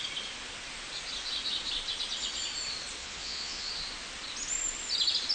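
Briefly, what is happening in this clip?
Birds chirping and trilling: many short, high-pitched calls and quick rising and falling sweeps, one after another, over a faint hiss.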